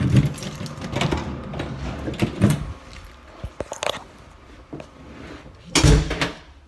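Handling noise of a handheld phone camera: rustling and light knocks, then one loud, deep thump about six seconds in.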